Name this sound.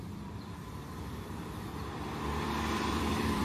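traffic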